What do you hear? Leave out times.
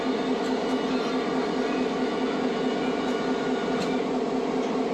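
Diesel locomotive engine idling with a steady, even hum.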